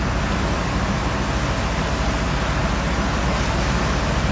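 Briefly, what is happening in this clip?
Seawater washing across a tanker's steel deck as waves break over the side, a steady loud rushing noise with a low steady hum underneath.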